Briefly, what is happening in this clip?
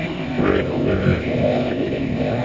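Dirt bike engine heard from an onboard camera, its pitch climbing and dropping again and again as the rider works the throttle and shifts gears.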